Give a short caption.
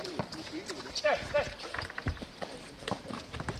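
Footsteps and ball bounces of a streetball game: a run of short, sharp knocks on the court surface, with players calling out over them.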